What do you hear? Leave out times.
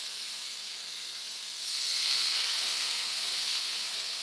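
Chicken cutlets sizzling in a skillet with wine.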